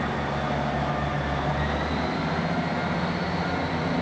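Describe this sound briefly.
Class 158 diesel multiple unit pulling away under power.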